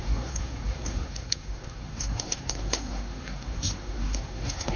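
Wooden double-pointed knitting needles clicking and tapping against each other at an irregular pace as stitches are worked. A brief breathy sound comes near the end.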